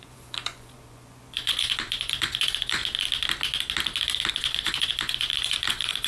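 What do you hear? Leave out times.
Neo80 mechanical keyboard with Pleiades Subuwu V2 switches on a POM plate, gasket-mounted with no foam and DCX keycaps, being typed on. A few single keystrokes come first.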